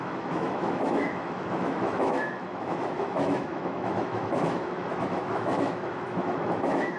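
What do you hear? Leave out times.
JR West 201 series electric train running between stations, heard from inside the car.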